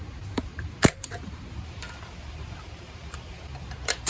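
Sharp metallic clicks from handling the leak-down tester's air fittings, with one loud click about a second in. Near the end a brass quick-connect coupler snaps onto the tester's fitting: a few loud clicks and a brief burst of hiss.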